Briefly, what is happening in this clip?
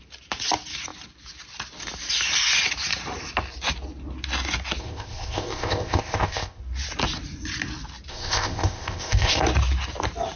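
Paper leaflets and card inserts from an AirPods 3 box being unfolded, leafed through and shuffled by hand, rustling and flapping.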